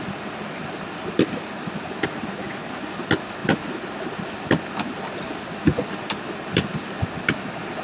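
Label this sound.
computer clicks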